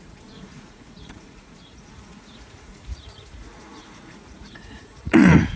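A person coughs once, short and harsh, near the end, after several seconds of faint background with light honeybee buzzing from the open hive.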